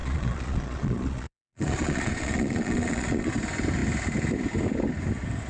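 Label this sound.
vehicle engine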